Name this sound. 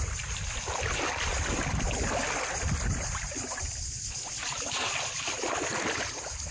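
water splashing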